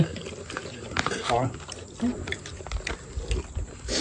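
A short burst of voice at the very start and another brief murmur of voice about one and a half seconds in, with a few faint clicks and taps between, over low room sound.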